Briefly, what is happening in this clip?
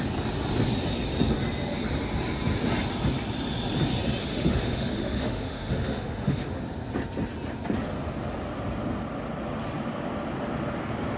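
City trams running past on street track: a steady rumble of steel wheels on rail.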